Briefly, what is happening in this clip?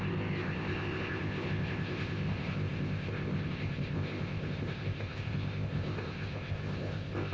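Heavy rain falling steadily, a continuous even hiss.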